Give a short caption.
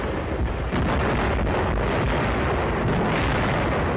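Battle explosions.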